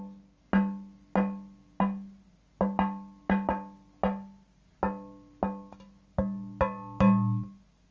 Sound effects > Objects / House appliances
tapping on glass
Tapping on a glass pane.